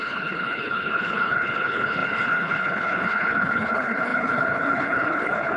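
Sendai Subway 2000 series linear-motor metro train pulling out of the station and gathering speed. A steady high whine runs throughout, and lower motor tones rise in pitch from about two seconds in as it accelerates and grows louder.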